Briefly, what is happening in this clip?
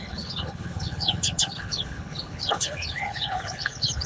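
A flock of sparrows chirping continuously in quick, overlapping high chirps, with a few short lower notes mixed in.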